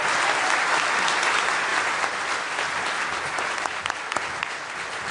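Audience applauding, the clapping slowly thinning out, with a few single claps standing out near the end.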